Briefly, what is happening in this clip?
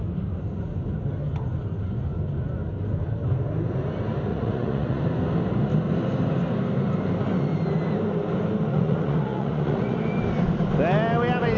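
Many saloon stock car engines running together on the grid, idling and blipping.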